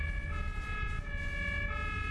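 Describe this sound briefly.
German fire-brigade two-tone siren (Martinshorn) sounding on an emergency run.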